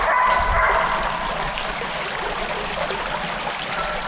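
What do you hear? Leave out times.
Creek water running steadily.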